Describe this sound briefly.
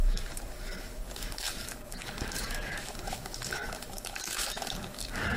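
Wrapper of a Topps Gypsy Queen box-topper trading card pack being torn and peeled open by hand. It makes faint crinkling and tearing.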